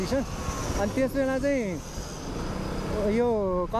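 A man talking in a few short phrases over the steady rush of wind and the running engine of a motorcycle being ridden through traffic.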